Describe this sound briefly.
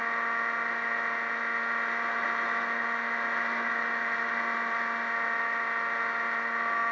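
Motor and propeller of a radio-controlled model plane running at a steady, even pitch in flight.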